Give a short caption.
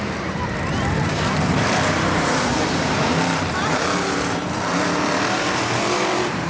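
Monster truck engines revving loudly and continuously across the arena, their pitch rising and falling as the trucks accelerate and back off.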